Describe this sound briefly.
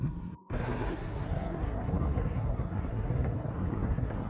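Wind rushing over a helmet-mounted camera's microphone on a moving motorcycle, with the engine running underneath.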